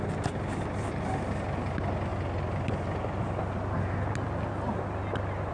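A football kicked sharply about half a second in, then four fainter single ball thuds spaced roughly a second apart, over a steady low background rumble.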